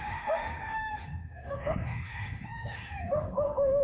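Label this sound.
rooster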